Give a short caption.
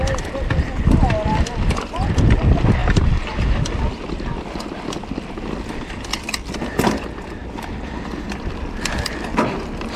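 A mountain bike ridden over a dirt track, heard from a handlebar camera: an irregular low rumble and buffeting from the tyres and air on the microphone, with scattered short clicks and rattles from the bike over the rough ground.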